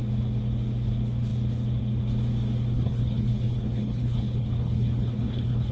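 Steady electrical hum with a low tone and its overtone, plus a faint high whine; no crochet sound stands out above it.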